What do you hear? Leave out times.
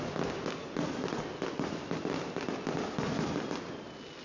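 Dense barrage of aerial firework shells bursting in quick succession, bangs and crackle overlapping almost without a break.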